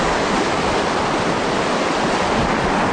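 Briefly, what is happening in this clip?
Rushing water of river rapids running over rocks.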